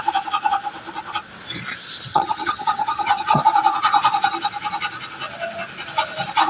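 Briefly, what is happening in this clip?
Pencil shading on paper.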